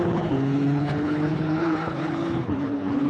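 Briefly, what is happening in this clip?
Honda NSX GT3 Evo22's twin-turbo V6 race engine accelerating hard through the gears, its pitch climbing and dropping sharply at several quick upshifts.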